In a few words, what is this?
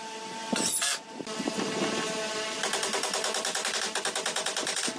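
power drill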